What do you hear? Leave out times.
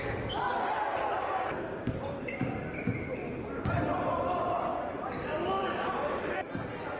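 Live game sound of indoor basketball: the ball bouncing on the hardwood court again and again, with players' and spectators' voices ringing in the gym.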